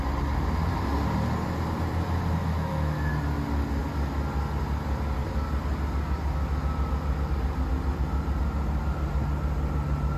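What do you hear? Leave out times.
Class 165 diesel multiple unit pulling out under power.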